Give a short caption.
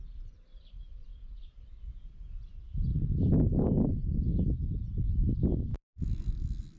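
Carp rod and big-pit reel being handled: irregular clicking from the reel under heavy rumble and rustle against a body-worn camera's microphone.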